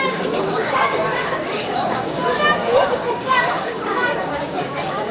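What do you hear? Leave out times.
Many children's voices chattering and calling over one another at once, a steady lively babble of overlapping voices.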